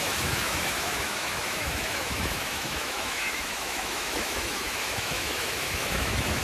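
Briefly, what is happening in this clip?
Small freshwater lake waves lapping and breaking on a sandy shore as a steady wash of surf.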